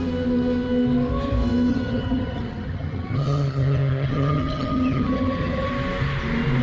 南迴公路19號, Xinxianglan, Taimali Township - Beside the road
Beside the road, Traffic sound, Bird cry, Karaoke